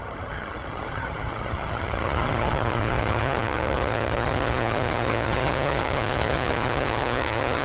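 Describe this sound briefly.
Airbus A380-800 airliner's four jet engines on the landing rollout just after touchdown.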